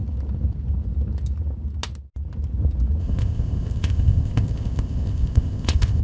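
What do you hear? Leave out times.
Wood fire crackling in a fireplace: irregular sharp pops and snaps over a steady low rumble.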